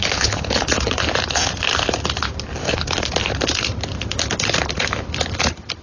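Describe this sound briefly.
Plastic food packaging crinkling as it is handled, in irregular crackles with a couple of short pauses.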